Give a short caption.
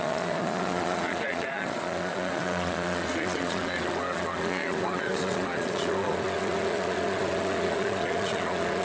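Motorboat engine running steadily.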